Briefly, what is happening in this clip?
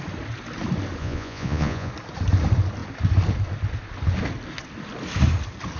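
River water rushing and lapping around a canoe moving through small rapids, with wind buffeting the microphone in uneven gusts.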